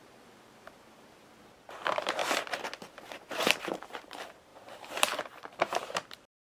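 Paper packaging rustling and crinkling as it is handled, in a run of crackly bursts starting about two seconds in, the loudest near the middle. It cuts off abruptly just before the end.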